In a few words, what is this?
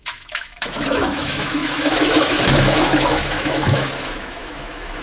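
toilet flush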